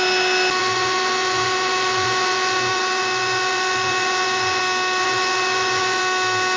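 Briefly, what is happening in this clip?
Stepper motors of a CNC flat coil winder whining steadily as it lays extremely fine wire into a spiral coil, with a low regular pulsing underneath.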